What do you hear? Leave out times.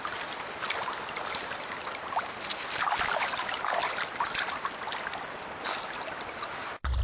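River otters splashing and moving through shallow river water.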